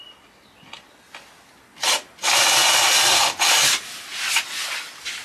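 Cordless drill boring a guide hole through 12 mm plywood flooring: a short blip about one and a half seconds in, then about a second of steady drilling and a brief last burst.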